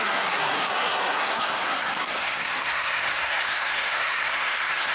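Studio audience applauding, the clapping starting all at once and holding steady.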